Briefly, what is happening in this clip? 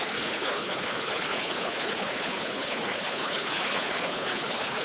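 Whitewater rapid: river water rushing and churning over rocks, a steady, even noise.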